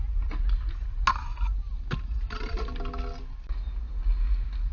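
Stunt scooter rolling over asphalt: a steady low rumble with a few sharp clacks.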